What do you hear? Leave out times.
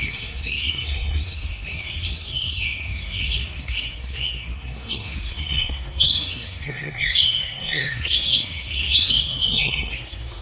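Several songbirds singing over one another, a busy mix of short chirps, trills and whistles, over a faint steady low rumble.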